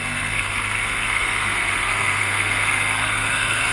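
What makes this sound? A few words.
motorcycle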